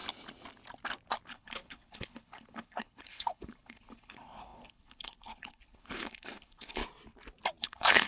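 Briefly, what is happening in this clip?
Close-miked eating of large red prawns: wet chewing and sucking with many sharp crunches as shells and heads are bitten.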